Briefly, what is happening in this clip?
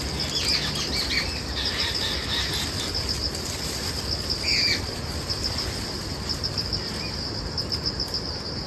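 A steady, high-pitched chorus of insects chirping in a fast pulsing trill.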